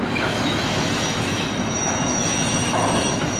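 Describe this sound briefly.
Freight train of autorack and double-stack container cars rolling past: a steady rumble of steel wheels on rail with high-pitched wheel squeal coming and going.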